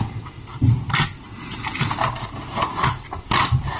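Hard plastic computer case and circuit board being handled: a few sharp taps and knocks with light rubbing between them, the loudest knock about three and a half seconds in.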